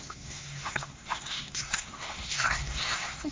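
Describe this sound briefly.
Bare feet and hands sloshing through shallow muddy water.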